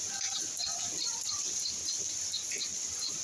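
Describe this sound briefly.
Steady rain hiss, with many quick drips of water landing close by.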